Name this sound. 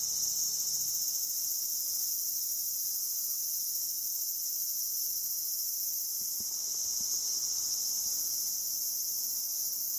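cicada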